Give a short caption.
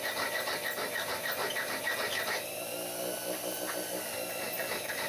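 Coarse file scraping on a freshly fitted clock pivot wire as the wheel's arbor spins in a small lathe, filing the new pivot down to length.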